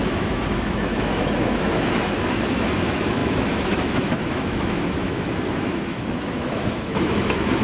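Steady rush of strong wind on the microphone and waves running past a sailboat's hull under way in rough seas.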